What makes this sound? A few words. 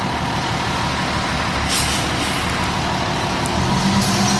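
fire engine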